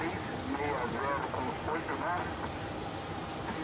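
Steady hum and hiss of a Boeing 737-800 flight deck on the ground, with faint voices talking in the background during the first half.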